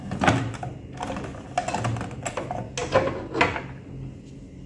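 Plastic clicks and rattles from the blue locking levers of the NPG-59 toner cartridge and drum unit inside a Canon imageRUNNER 2006N copier being worked by hand: about half a dozen sharp clicks spread over the few seconds.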